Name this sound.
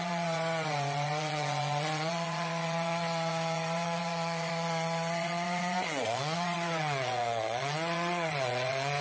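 chainsaw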